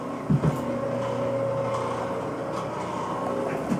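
Steady mechanical hum carrying a few held tones, like a fan or motor running, with a couple of short low thumps about half a second in.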